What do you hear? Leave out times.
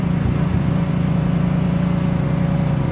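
Wallemac mini excavator's engine running steadily with a constant low hum while the machine digs, with a few short knocks scattered through.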